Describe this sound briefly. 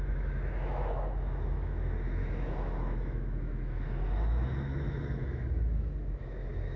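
A 1986 Peterbilt 359's B-model Caterpillar diesel heard from inside the cab while under way, with a steady drone and road rumble. The engine note steps in pitch several times as the driver works through the gears of the 13-speed transmission.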